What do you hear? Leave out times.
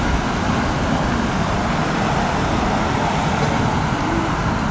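Jet airliner engines running, heard as a steady noise with a faint steady whine.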